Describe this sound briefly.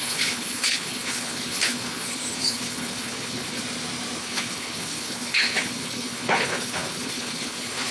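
Cauliflower rice sizzling in a nonstick pan over a steady low hum, while dishes and metal utensils clink and clatter.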